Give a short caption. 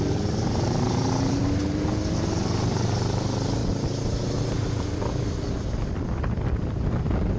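Motorcycles riding in a group, their engines rising and falling in pitch as they accelerate and change gear, under heavy wind buffeting on a helmet-mounted microphone.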